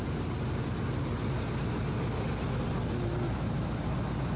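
Square-body GMC pickup's V8 engine idling steadily, warmed up.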